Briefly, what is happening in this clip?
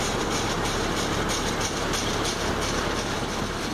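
Tractor engine running while it pulls a sugar beet harvester.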